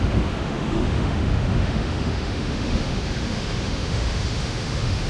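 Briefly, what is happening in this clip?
Punch Bowl Falls on Eagle Creek pouring into its pool: a steady rushing roar of falling water.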